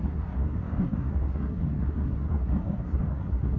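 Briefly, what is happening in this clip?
Steady rumble of a moving suburban electric train, heard from inside the carriage, with a faint steady hum over it.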